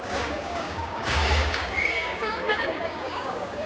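Ice hockey rink ambience: scattered voices and chatter echoing in the arena over a steady background noise, with a few short scraping noise bursts, the loudest about a second in.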